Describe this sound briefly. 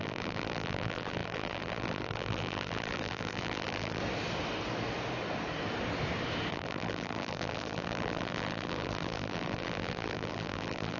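Boeing 777-300ER's GE90 turbofan engines running during pushback.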